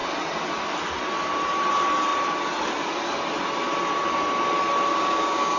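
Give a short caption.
Robot vacuum cleaner running: a steady whirring with a constant high-pitched whine over it.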